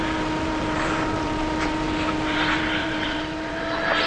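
ZOHD Alpha Strike flying wing's 6S brushless electric motor and propeller buzzing in flight, the sound swelling and fading several times as the plane moves about.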